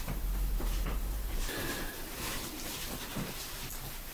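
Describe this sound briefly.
Light handling noises: a few small knocks and clicks and the rustle of kitchen paper towel being fetched and handled.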